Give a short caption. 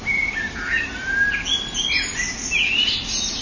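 Songbirds chirping and calling in clusters of short high chirps and trills, with brief lulls, over a steady low background noise.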